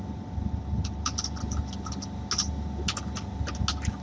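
Computer keyboard being typed on: faint, irregular key clicks, a dozen or so.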